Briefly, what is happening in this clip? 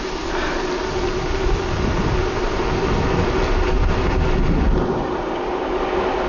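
Wind buffeting the microphone over the rumble of a bicycle's tyres on the road while riding.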